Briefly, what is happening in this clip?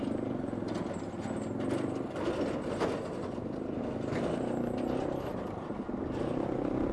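A vehicle's engine and road noise building as it pulls away and gathers speed.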